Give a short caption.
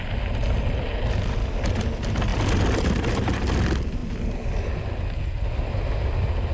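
Cube Stereo 150 TM full-suspension mountain bike riding a dirt trail: a steady rush of wind on the microphone, with tyre noise and frequent rattles and knocks from the bike over rough ground.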